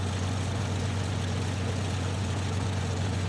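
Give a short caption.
Rolls-Royce Merlin V12 aero engine starting up on a ground-run stand.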